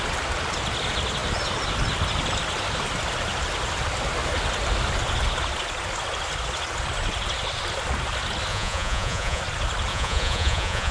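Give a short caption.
Steady rush of a flowing river.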